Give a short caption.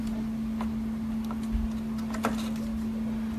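A handful of faint, scattered plastic clicks and taps as DDR4 RAM sticks are handled and pushed into the motherboard's DIMM slots and latches, over a steady low hum.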